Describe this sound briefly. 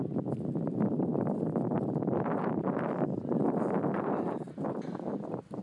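Wind buffeting the microphone: a loud, uneven rushing noise that dips briefly a few times.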